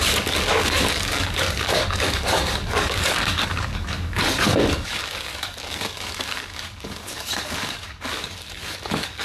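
Plastic packaging crinkling and rustling as items are handled and pulled out of a cardboard shipping box, with a dull thump about four and a half seconds in. After that the rustling is quieter, with a couple of light knocks near the end.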